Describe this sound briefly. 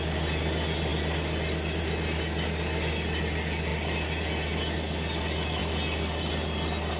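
Truck-mounted borehole drilling rig running steadily with a deep, even hum, while water sprays out around the drill pipe at the wellhead with a constant rushing hiss.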